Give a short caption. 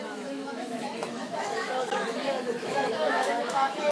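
Chatter from a room full of people talking at once, with no single voice clear.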